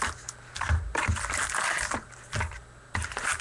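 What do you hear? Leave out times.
Trading-card pack wrapper crinkling and tearing as a pack is opened and the cards are handled.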